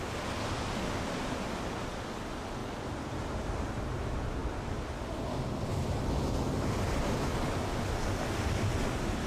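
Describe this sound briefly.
Sea surf breaking on the beach, mixed with wind buffeting the microphone.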